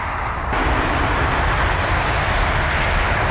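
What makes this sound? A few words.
traffic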